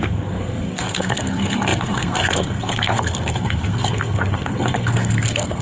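A hand sloshing and scrubbing plastic toy vehicles in a basin of soapy water: splashing and swishing, with many small sharp knocks of plastic against plastic.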